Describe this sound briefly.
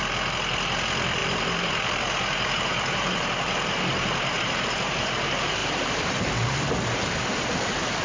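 Four-wheel-drive truck fording a creek and pulling out up the bank: water rushing and splashing around the vehicle over the steady engine.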